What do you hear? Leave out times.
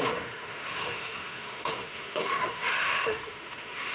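Sweet potato tops sizzling as they are sautéed in a hot aluminium pot over a gas flame.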